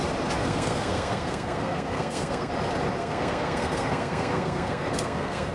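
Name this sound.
freight train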